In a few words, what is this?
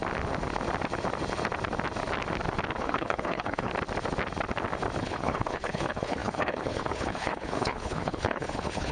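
motorcycle engine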